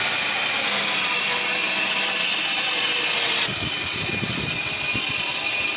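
Chevrolet Impala engine running with a loud, steady whirring noise from the accessory belt drive, with a few faint whining tones in it: one of the pulleys is failing. The noise gets somewhat quieter about three and a half seconds in.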